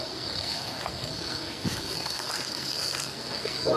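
Insects droning steadily at one high pitch, with a few faint clicks and a short faint call about three and a half seconds in.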